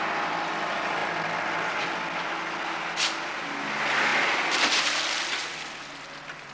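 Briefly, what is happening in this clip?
Diesel engine of a Mercedes-Benz light truck running and drawing closer.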